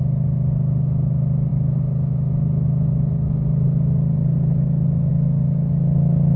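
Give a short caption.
A 2017 Yamaha MT-07's parallel-twin engine running at steady revs through a custom Akrapovic titanium exhaust with the dB killer removed.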